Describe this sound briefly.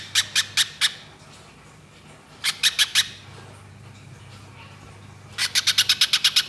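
Little spiderhunter (pijantung pisang) singing.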